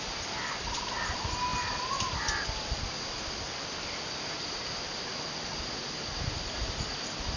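Forest ambience: a steady high insect drone throughout, a bird's short warbling call about half a second in, and wind gusting on the microphone near the end.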